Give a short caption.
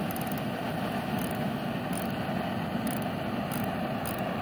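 Propane torch burning with a steady rushing flame noise.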